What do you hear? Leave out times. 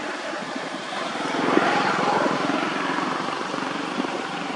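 A motor engine passes by.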